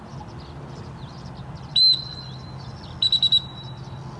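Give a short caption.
Dog-training whistle blown by the handler of a Labrador working a water blind.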